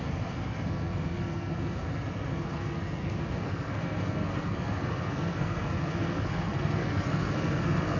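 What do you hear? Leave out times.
Diesel shunting locomotive's engine running as it approaches.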